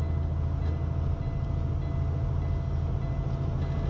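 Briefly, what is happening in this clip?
Truck engine running steadily with road noise at highway speed, heard from inside the cab as a loud, even low drone.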